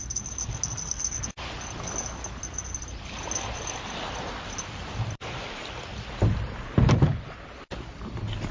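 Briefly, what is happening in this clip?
Wind buffeting the microphone over small waves lapping a shell-covered beach.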